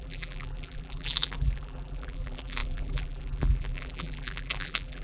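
Two cats crunching dry kibble, a quick irregular patter of small crunches and clicks, with one louder knock about three seconds in.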